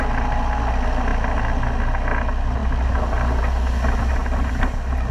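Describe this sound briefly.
Open off-road jeep's engine running steadily under way, heard close up from the front bull bar, with water spraying from the wheels as it drives through shallow water.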